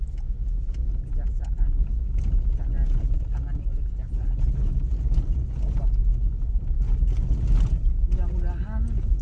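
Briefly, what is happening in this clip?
Car interior noise while driving over a rough, potholed dirt road: a steady low rumble of engine and tyres, with scattered knocks and rattles from the bumps.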